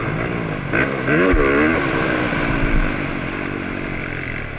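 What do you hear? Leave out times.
Onboard sound of a motocross bike's engine revving hard through the gears, its pitch climbing and dropping with each shift and falling off several times as the throttle is closed. A few sharp thumps break in.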